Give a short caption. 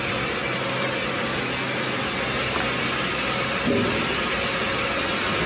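Large band sawmill running, its blade cutting lengthwise through a log with a steady, even noise and a constant tone.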